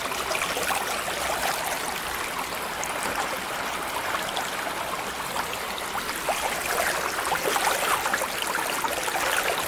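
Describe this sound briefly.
Water ambience: steady flowing, bubbling water with a dense fine crackle.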